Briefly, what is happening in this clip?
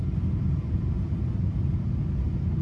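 Steady low roar inside the cabin of a Boeing 787 on final approach, airflow and engine noise heard through the fuselage with the flaps extended for landing.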